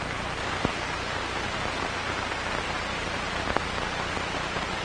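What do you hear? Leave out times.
Steady recording hiss with a faint low hum and a few scattered faint clicks: the background noise of an old film soundtrack.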